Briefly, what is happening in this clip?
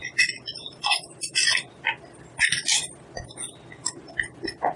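The point of a scissor blade scraping and crushing pressed eyeshadow powder in a palette's pans: irregular bouts of gritty scratching and crunching, with small clicks where the blade hits the pan, broken by short pauses.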